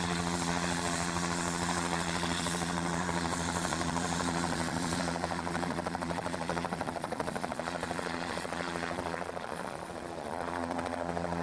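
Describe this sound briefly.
Light helicopter lifting off and flying away.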